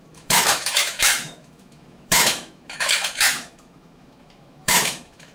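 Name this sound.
toy dart blaster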